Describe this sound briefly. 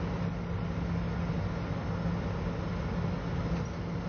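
Steady car-cabin noise in a car crawling through traffic in a snowstorm: a dense hiss over a low steady hum.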